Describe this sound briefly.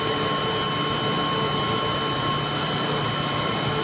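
WT62 high-frequency spindle of a dental milling machine cutting ceramic: a steady whine of several fixed pitches over a continuous hiss, the lowest pitch waxing and waning.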